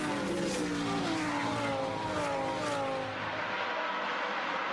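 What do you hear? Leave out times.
A pack of GT3 race cars, among them a Lamborghini Gallardo, a Mercedes-Benz SLS AMG and an Audi R8, passing one after another, several loud engine notes overlapping and repeatedly dropping in pitch, with occasional sharp cracks.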